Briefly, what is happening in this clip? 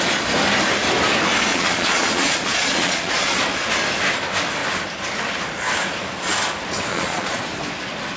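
Freight cars of a long mixed manifest freight train rolling slowly past. The wheels clatter steadily over the rail joints.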